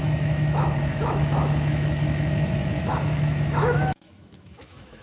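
Duramax diesel pickup truck engine running with a steady low hum as the truck creeps along towing a loaded trailer, with a few short, higher sounds over it. The sound cuts off abruptly about three and a half seconds in; a sharp click comes at the very end.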